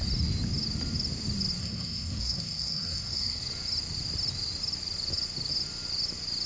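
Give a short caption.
Insects chirping in a steady, evenly pulsing rhythm, over low rumbling noise.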